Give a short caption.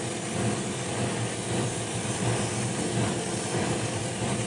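Spray booth extractor fan running steadily with a hum, together with the hiss of an airbrush spraying a mist coat of acrylic primer onto a resin model car body.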